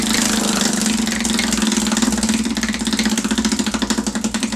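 Spinning prize wheel, its pointer clicking against the pegs in a fast run of clicks that gradually slows as the wheel loses speed.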